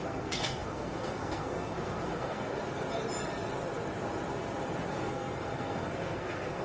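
Gear hobbing machine running steadily, its hob cutting the teeth of a green plastic helical gear blank: a dense, even mechanical running noise with a sharp click about half a second in.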